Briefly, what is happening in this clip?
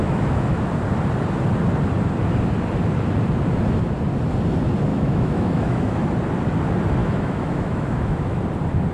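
Boeing 737 MAX 8's CFM LEAP-1B jet engines running at taxi power.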